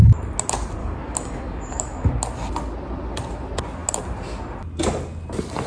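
Car interior rumble that cuts off within the first half second, then light, sparse clicks a fraction of a second apart, typical of keys tapped on a laptop keyboard, with a brief rustle near the end.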